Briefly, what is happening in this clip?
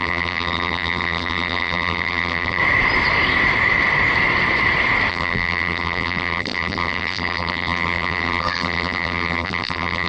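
Steady chorus of calling insects, a continuous high drone, with a few short clicks and knocks scattered through it.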